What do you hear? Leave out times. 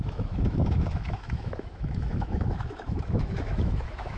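Wind buffeting the microphone in irregular gusts, over small waves washing against shoreline rocks.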